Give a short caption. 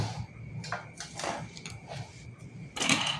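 Metal sewing-machine parts and hand tools being handled and set down on a hard floor.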